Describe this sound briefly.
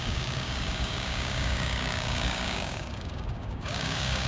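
Bubba battery-powered electric fillet knife running while it cuts a black rockfish fillet.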